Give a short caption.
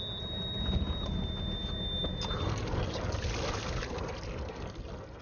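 A sailing catamaran's inboard diesel engine starts and runs at idle, a low rumble. Water splashes from its wet exhaust at the hull.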